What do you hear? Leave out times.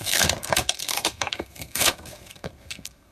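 A plastic toy and its packaging being handled.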